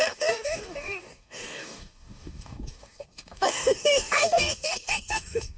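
A dog yipping and whining in quick high-pitched runs, one run at the start and another about three and a half seconds in.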